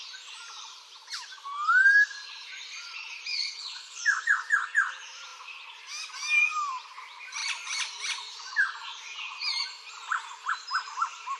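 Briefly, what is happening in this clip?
Recorded birdsong: several birds chirping and trilling together.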